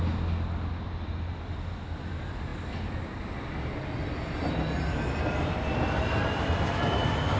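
Wuppertal Schwebebahn suspended railway car running, a steady rumble with a low hum. From about halfway a whine rises in pitch and the sound grows a little louder.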